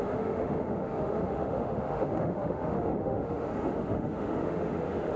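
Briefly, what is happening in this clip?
Steady wind rush over an action camera's microphone from riding an electric scooter, mixed with the running of motorcycles and other traffic close around it.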